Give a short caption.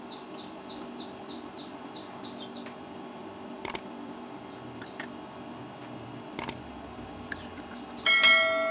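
Metal ladle clinking against a large aluminium pan of milk as it is stirred.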